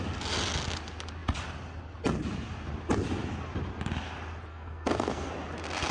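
Aerial fireworks bursting: a string of sharp bangs roughly a second apart, a quick cluster of several about two-thirds of the way in, with the crackle and hiss of the bursts between them.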